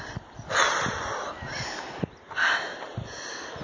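A woman breathing hard and out of breath from climbing a steep path, with a few loud, hissing breaths, the strongest about a second in and another near three seconds.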